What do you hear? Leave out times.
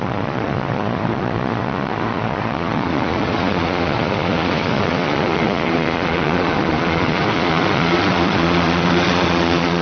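Boeing 757-200F freighter's twin jet engines passing low overhead on approach: loud, steady jet noise that builds as the plane comes closer.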